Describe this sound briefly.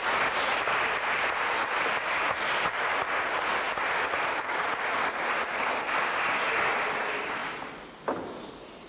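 Audience applauding steadily.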